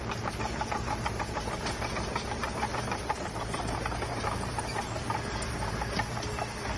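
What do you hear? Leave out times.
Komatsu D31P crawler bulldozer working, its diesel engine running steadily under dense, rapid metallic clanking from the tracks.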